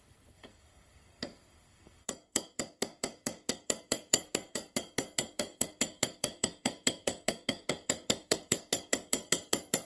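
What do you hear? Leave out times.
A small hammer tapping a Japanese plane (kanna) blade held on a steel rail anvil, peening the blade to push its back out (ura-dashi). A few light taps come first.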